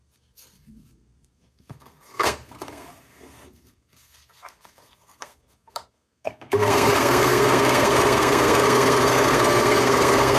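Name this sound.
overlocker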